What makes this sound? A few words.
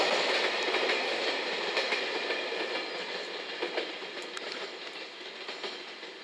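freight train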